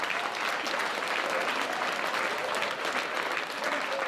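Audience applauding, a dense steady crackle of many hands clapping.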